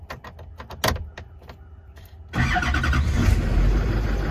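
A string of light clicks, with one sharper click about a second in, as the key is worked in the ignition. At about two and a half seconds the Duramax V8 turbodiesel starts suddenly and settles into a steady idle.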